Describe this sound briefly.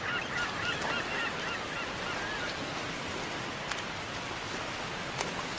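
Steady wash of ocean surf.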